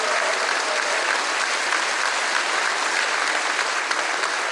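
Studio audience applauding: many hands clapping in a dense, steady patter.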